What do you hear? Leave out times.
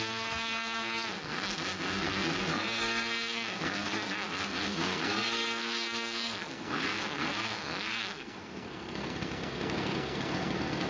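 O.S. 33 cc gasoline engine of a large model aerobatic plane, fitted with a canister muffler, running on a ground run-up stand.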